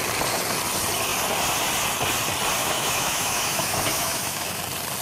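Vegetables (broccoli, cauliflower, shredded carrot) sizzling loudly in a very hot stainless pan over high heat, with a splash of water just added turning to steam. It is a steady, even hiss.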